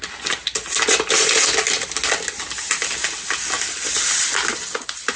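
A plastic pouch of crumb crust mix crinkling as it is handled and emptied into a mixing bowl, with dry crumbs rustling into the bowl. Brief crackles and clicks are scattered throughout.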